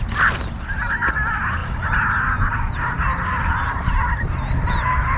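Geese honking over and over in a run of calls, over a steady low rumble.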